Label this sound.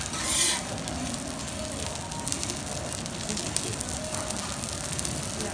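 griddle sizzle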